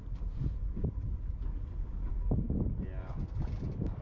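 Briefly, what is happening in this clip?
Wind rumbling on the microphone aboard an open boat at sea, a steady low buffeting.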